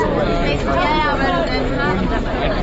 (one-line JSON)
{"title": "kottbusser damm, schönleinstr. - demonstration, street blockade", "date": "2013-04-13 18:40:00", "description": "a demonstration against gentrification in this area blocked this usually very noisy street, almost no traffic audible. some tension between police and demonstrators is present.\n(Sony PCM D50, OKM2 binaural)", "latitude": "52.49", "longitude": "13.42", "altitude": "40", "timezone": "Europe/Berlin"}